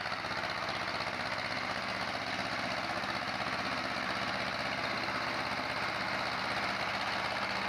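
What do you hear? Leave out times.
Farm tractor's diesel engine running steadily as it pulls a harrow through a flooded paddy field.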